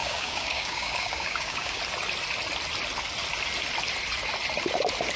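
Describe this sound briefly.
Steady rush of flowing river water at the bank.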